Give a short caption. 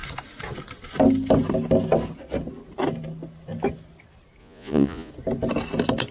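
Handling noises on a wooden dock: a run of knocks, clicks and rattles as a fishing rod, tackle box and bait bucket are handled.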